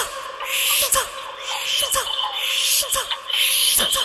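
Experimental vocal performance: a voice makes a string of short owl-like hoots that fall in pitch, about two a second, each with a light click, over a breathy hiss.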